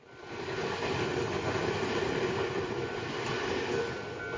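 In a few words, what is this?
train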